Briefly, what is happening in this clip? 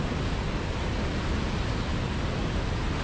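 Steady rush of white water from a river cascading over rapids and a waterfall.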